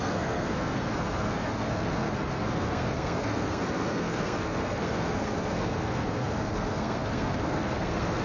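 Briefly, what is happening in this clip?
Flexwing weight-shift microlight's engine and propeller running steadily at constant power, with a constant rushing noise over it.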